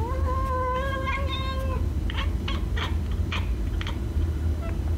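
Domestic cat giving one long, drawn-out meow that ends abruptly after about two seconds, followed by a quick run of about six short chirps: the chattering a cat makes at prey it watches but cannot reach.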